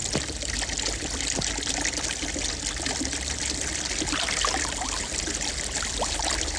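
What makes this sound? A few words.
running water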